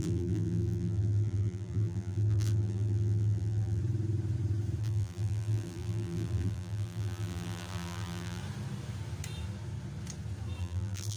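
A steady low mechanical hum, like a motor or engine running, under sharp small clicks from handling phone parts, several of them close together near the end.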